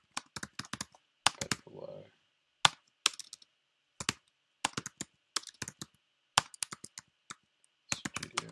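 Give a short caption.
Typing on a computer keyboard: quick runs of keystrokes with short pauses between words.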